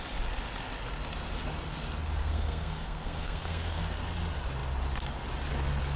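Low droning hum with wind on the microphone, over the faint sizzle of chicken cooking on a charcoal grill. The metal tongs click once about four and a half seconds in as the chicken pieces are moved.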